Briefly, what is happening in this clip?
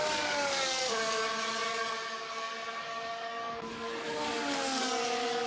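Formula 1 cars' turbocharged V6 engines running at high revs as they pass at speed, each high engine note dropping in pitch as a car goes by, several times over.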